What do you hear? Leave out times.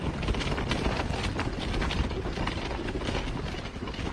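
Footsteps of a person walking along a forest trail and onto a wooden footbridge, many irregular crunches and taps over a steady low rumble.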